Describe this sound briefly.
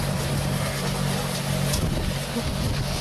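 Steady low machine hum from a boat's onboard motor, running evenly with no change in pitch.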